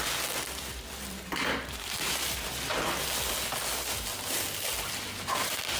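Plastic packaging and bubble wrap crinkling and rustling in a run of short bursts as it is pulled and torn off a large parcel by hand.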